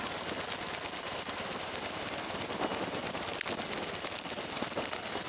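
Grass rustling and crackling with footsteps as someone walks through long grass, a dense run of small irregular ticks. One short, sharp squeak falling in pitch stands out a little past halfway through.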